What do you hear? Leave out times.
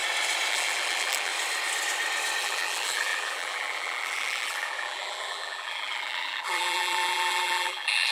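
Radio-controlled model dump truck running with a steady whine.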